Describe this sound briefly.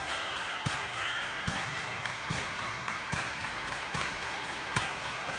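Scattered sharp clicks of table tennis balls bouncing, over the steady murmur and echo of a sports hall.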